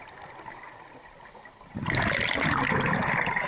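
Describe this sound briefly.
Scuba regulator exhalations underwater.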